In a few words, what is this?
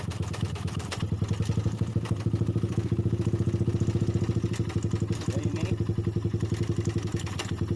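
motorcycle engine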